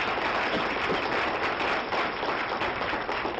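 Audience applauding, a loud steady patter of many hands clapping that eases off near the end.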